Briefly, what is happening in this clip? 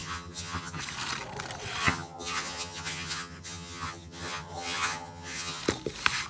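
Plastic spice packet being handled by hand: irregular crinkling and rustling with scattered sharp crackles.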